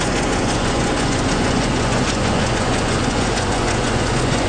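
LeBlond 1610 Servo Shift heavy-duty engine lathe running after start-up: its 20 HP motor drive gives a steady mechanical whir over a low hum.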